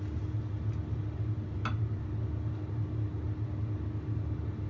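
Steady low mechanical hum in the kitchen with a faint constant tone, as from the gas hob or an extractor fan. A single light tap about two seconds in.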